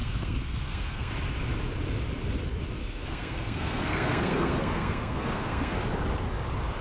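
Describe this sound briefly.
Wind buffeting an action-camera microphone on a road bike ridden flat out at close to 50 km/h: a heavy, steady rush with deep rumble.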